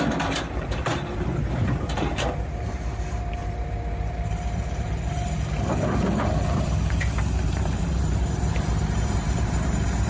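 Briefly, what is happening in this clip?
Tata Hitachi Zaxis 120H excavator's diesel engine running steadily under hydraulic load.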